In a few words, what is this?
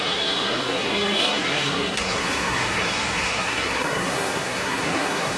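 road traffic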